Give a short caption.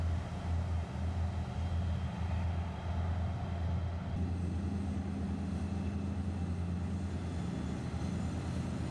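Four-section 2TE10 diesel locomotive's ten-cylinder diesel engines working hard under load, a loud, deep, steady throb as it hauls a heavy freight train.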